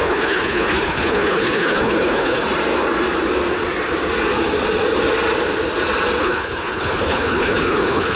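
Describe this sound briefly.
Boeing 737-800's two CFM56 turbofan engines running with a steady jet rumble as the airliner rolls out along the runway after landing.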